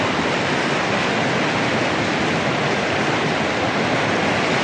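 Fast-flowing creek rushing over riffles: a steady, even roar of moving water.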